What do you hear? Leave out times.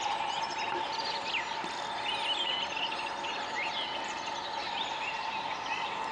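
Outdoor chorus of many birds chirping and singing, over a steady lower drone of more distant calls.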